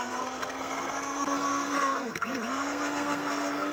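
Electric hand mixer running with its beaters in waffle batter, a steady motor hum whose pitch dips briefly twice in quick succession about halfway through.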